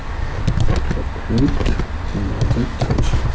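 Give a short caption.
Computer keyboard typing: irregular keystroke clicks as CLI commands are entered.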